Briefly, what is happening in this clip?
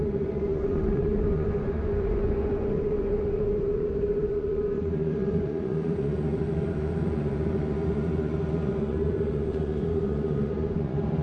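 Diesel engine of a compact construction machine running steadily at working speed, with a steady whine over the engine.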